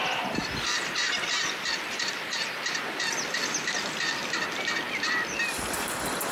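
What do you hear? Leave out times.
Farmyard poultry calling.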